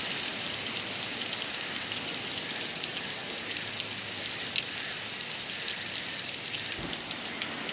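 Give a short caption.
Hurricane rain and wind hissing steadily through trees.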